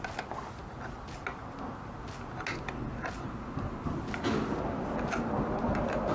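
Irregular light metallic clicks and taps of a 10 mm wrench being worked on a motorcycle battery terminal bolt, with handling rustle that grows louder about four and a half seconds in.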